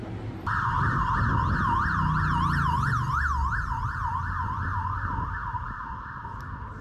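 Emergency vehicle siren in a fast yelp, a rapid rising-and-falling wail that cuts in suddenly about half a second in and slowly fades away, over a low street-traffic rumble.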